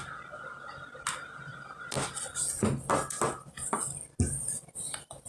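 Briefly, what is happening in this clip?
Irregular knocks and taps of hands handling a hard device close to the microphone, about nine sharp hits at uneven intervals.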